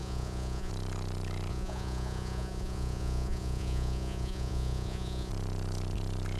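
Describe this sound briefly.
Wall of car-audio subwoofers playing deep bass at high volume.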